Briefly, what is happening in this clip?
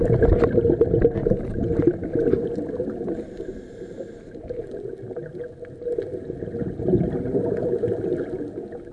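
Scuba diver breathing through a regulator underwater.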